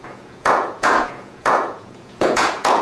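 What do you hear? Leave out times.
A slow clap by a small group of men.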